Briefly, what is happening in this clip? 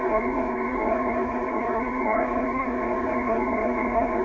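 Steady electrical hum made of several constant tones, unchanging throughout, with no other sound.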